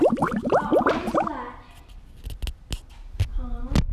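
Indistinct talking for about the first second and a half, then a quieter stretch with a few separate sharp clicks, a short hummed sound, and one loud click at the very end.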